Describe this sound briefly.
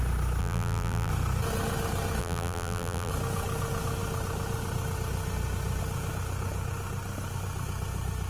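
Tractor engine running steadily as it tows a mounted turf brush.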